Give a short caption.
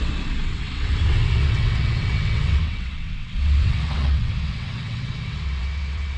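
SUV engine running under load as the car climbs a loose sand slope on Falken Wildpeak AT Trail all-terrain tyres, with a hiss from the wheels working the sand.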